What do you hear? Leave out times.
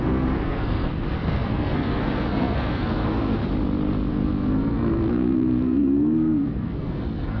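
Motocross bike engine under the rider, revs rising and falling again and again as the throttle is worked through corners and bumps, with wind buffeting the microphone.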